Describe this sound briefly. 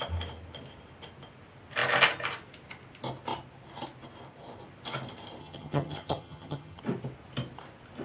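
Small steel brackets, screws and an Allen key clinking and clattering against aluminium extrusions on a wooden workbench as they are handled and fitted together.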